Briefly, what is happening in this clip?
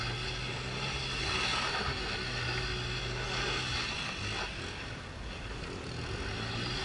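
Small single-cylinder four-stroke Honda Pop motorcycle held at steady revs while its rear tyre spins on loose dirt in a donut, with the hiss of spraying dirt over the engine.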